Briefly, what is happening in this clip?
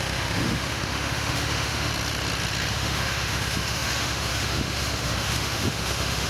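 Case Model C tractor's four-cylinder engine running steadily under load as it pulls a plough.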